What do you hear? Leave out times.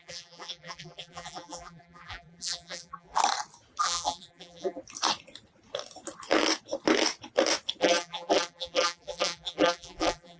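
Close-miked eating sounds.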